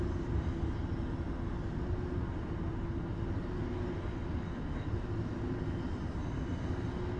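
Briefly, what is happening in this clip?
Tokyo Metro 02 series subway car's running sound heard from inside the car.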